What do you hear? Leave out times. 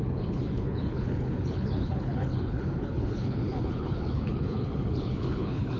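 Steady low outdoor rumble, heaviest in the bass and even throughout, with no distinct events standing out.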